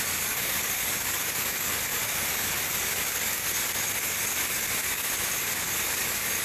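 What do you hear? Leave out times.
Waterfall: the steady rushing of falling water over rocks.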